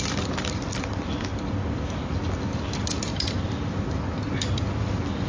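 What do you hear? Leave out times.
Climbing gear clicking and rustling.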